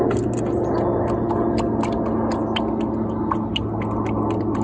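Motor oil being poured from a plastic jug into a funnel in the engine's oil filler, heard as a run of irregular clicks and crackles starting about half a second in. A steady low hum runs underneath.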